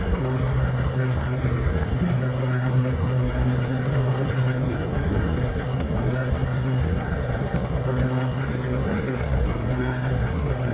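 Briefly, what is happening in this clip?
G-scale model locomotive running along garden track, a steady drone with an even pitched hum, heard from aboard the moving train.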